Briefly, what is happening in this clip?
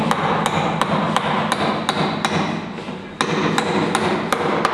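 Hammer blows on the timber yoke of a wooden column formwork box.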